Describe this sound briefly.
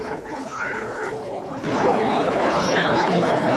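Chatter of many people talking at once in a large hall.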